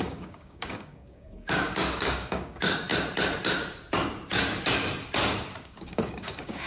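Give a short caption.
Hammer blows on a wooden packing crate as it is knocked open.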